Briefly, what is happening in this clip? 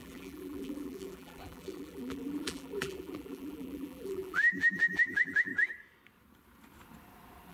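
Maltese pigeon cock cooing: low coos repeated over and over.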